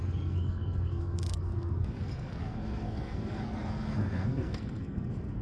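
A motor hums steadily and cuts off abruptly about two seconds in. A fainter engine note follows, briefly rising and falling in pitch.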